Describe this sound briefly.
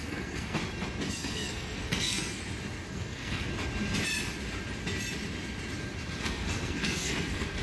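A train rolling past: a steady rumble of wheels on rail with repeated clusters of sharp wheel clicks, the clickety-clack of wheels over the rails.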